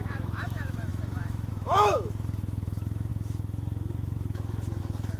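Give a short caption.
Motorcycle engine idling steadily.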